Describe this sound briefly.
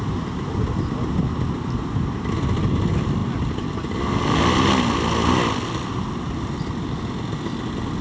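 Paramotor trike's engine and propeller revving up and down.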